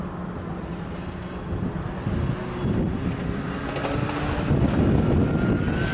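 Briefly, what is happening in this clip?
Several snowmobile engines running at low speed as the machines pass one after another.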